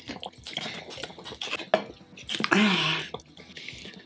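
Drinking water from a plastic bottle: small clicks from the mouth and the bottle, with a short breathy vocal sound about three seconds in.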